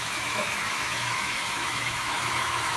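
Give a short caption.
LUSH Rocket Science bath bomb fizzing under bath water: a steady, even hiss of bubbles.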